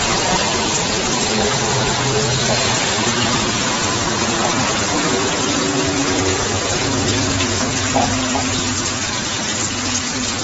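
Small garden fish-pond waterfall: water pouring steadily over a stone ledge and splashing into the pool below.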